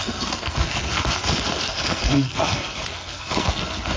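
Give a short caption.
Irregular clicks, taps and light crackling of handling noise close to the phone's microphone, as hands work at the unboxing.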